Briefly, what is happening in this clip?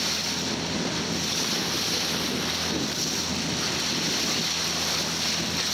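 Boat motor running steadily under way, with water rushing past the hull and wind on the microphone.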